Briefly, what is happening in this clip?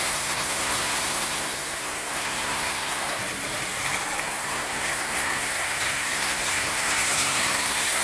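Model trains running on a model railway layout: a steady whir and rattle of the locomotives' small electric motors and of their wheels on the track.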